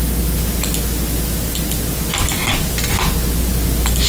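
A handful of faint, short computer clicks, bunched between about two and three seconds in, over a low steady room hum.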